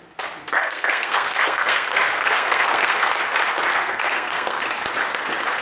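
Audience applauding: a few first claps, then full, dense applause from about half a second in that holds steady.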